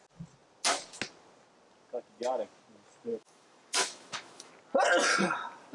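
Two compound bow shots, each a sharp crack about three seconds apart, and each followed a fraction of a second later by a fainter crack that is most likely the arrow striking a target.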